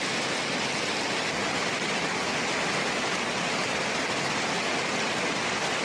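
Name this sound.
rain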